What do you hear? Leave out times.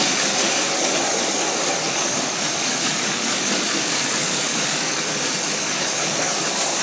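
Several Plarail battery-powered toy trains running on plastic track.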